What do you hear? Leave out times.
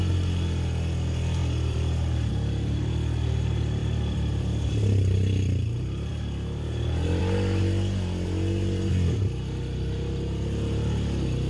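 Four-wheeler (ATV) engine running hard on a dirt trail, its pitch rising and falling again and again as the throttle is opened and eased off.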